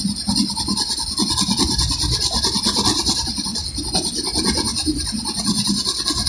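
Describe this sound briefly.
Graphite pencil shading on paper: a continuous scratchy rasp of fast back-and-forth hatching strokes.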